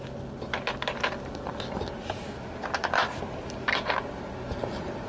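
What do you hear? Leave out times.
Mechanical keyboard being typed on in bursts of rapid keystrokes.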